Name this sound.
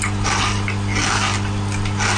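chewing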